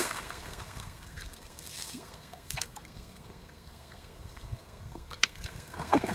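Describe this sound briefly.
Water trickling and splashing, with a few sharp clicks.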